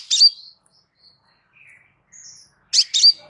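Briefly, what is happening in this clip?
Crimson sunbird (kolibri sepah raja) calling.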